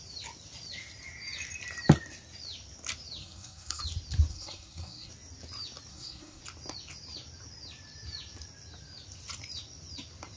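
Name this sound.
chirping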